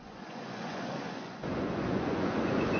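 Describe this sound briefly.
Rough surf breaking on a rocky shore.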